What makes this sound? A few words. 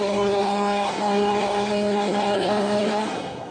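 chainsaw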